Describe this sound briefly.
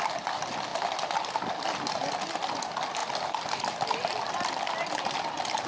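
Many horses walking past on a tarmac road, their hooves making an irregular stream of overlapping clip-clops.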